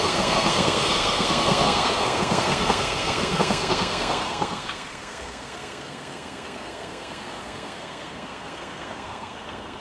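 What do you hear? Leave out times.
Container freight train hauled by an electric locomotive passing close by, its wagon wheels clattering over the rail joints.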